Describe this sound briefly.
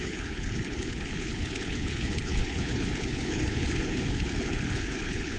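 Drift trikes' hard plastic rear-wheel sleeves sliding sideways on asphalt, a steady rough rumble and scrape, mixed with wind rushing over the moving microphone.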